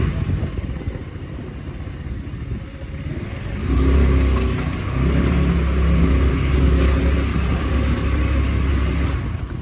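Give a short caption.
Motor vehicle engine running steadily at a low hum.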